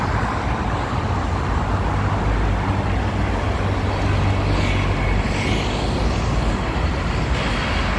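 Steady traffic noise from cars on a busy multi-lane city road, with a deep hum underneath and a faint brief high tone about five seconds in.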